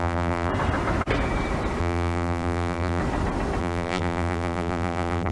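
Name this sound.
traffic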